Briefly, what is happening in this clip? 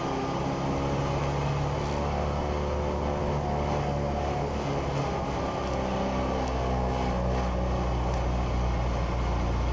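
BAC Mono single-seater's engine running as the car drives, heard through an on-board camera, its note rising and falling with the throttle.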